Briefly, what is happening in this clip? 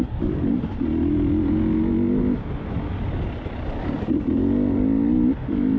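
Dirt bike engine, heard from the rider's seat, revving up and holding in bursts with short drops in between as the throttle is opened and closed along a rough trail.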